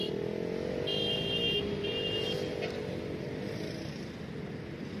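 Motorcycle engines running at low revs, one gently rising and falling in pitch as it is ridden slowly around the course. Two short high-pitched tones sound about a second and two seconds in.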